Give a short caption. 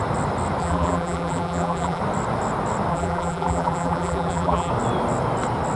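Outdoor field ambience.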